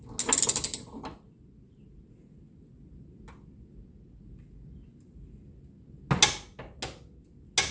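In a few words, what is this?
ratchet wrench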